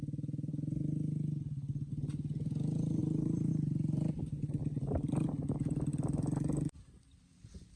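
Diesel farm tractor engine running loud and close, its revs rising and falling as it works a front grab loader, with clattering knocks over the engine in the later seconds. The engine sound cuts off abruptly about six and a half seconds in, leaving fainter knocks.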